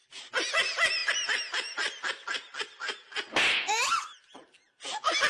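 A person laughing hard in quick repeated bursts, with a short harsh burst about halfway through and a brief pause before the laughter starts again near the end.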